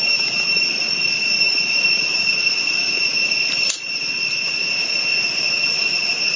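Insects droning: a steady, high-pitched whine in several tones. A brief click about three and a half seconds in.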